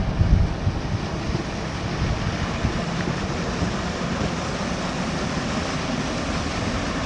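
Wind gusting against the microphone over a steady rushing hiss, with the wash of an SUV driving through street-deep floodwater and throwing up spray.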